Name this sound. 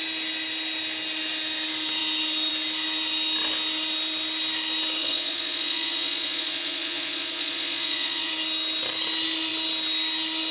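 hand mixer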